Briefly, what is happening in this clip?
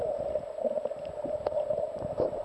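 Underwater sound picked up by a submerged camera: a steady rushing hum with scattered clicks and gurgles.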